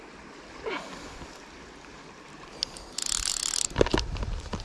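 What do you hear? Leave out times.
Fly reel's click-and-pawl ratchet buzzing in three short runs as line is pulled off it while a hooked salmon is played.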